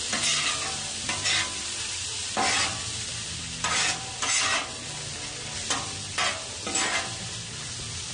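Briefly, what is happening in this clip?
Bacon, sausage and chorizo sizzling on a Char-Griller Flat Iron griddle while two metal spatulas scrape and clack across the griddle top, mixing the meat. There is a steady frying hiss under irregular sharp scrapes and taps that come in clusters.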